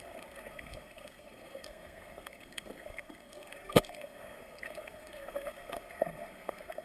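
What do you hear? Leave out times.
Muffled underwater ambience heard through a camera's waterproof housing.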